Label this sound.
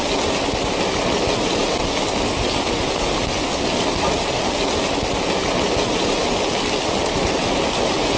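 rain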